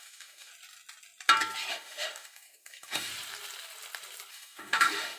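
Metal spatula scraping and clanking against a wok while turning an omelette, several sharp knocks with the pan ringing briefly after each. A faint sizzle is heard before the first knock.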